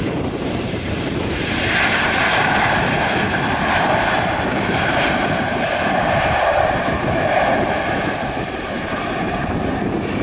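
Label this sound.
jet engine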